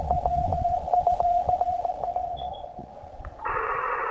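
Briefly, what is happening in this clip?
Morse code (CW) received on a portable amateur radio transceiver: one station keying a steady tone.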